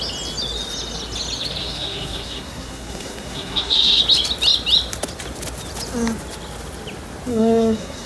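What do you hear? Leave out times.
Songbirds singing faintly: quick high trills and chirps that come and go throughout.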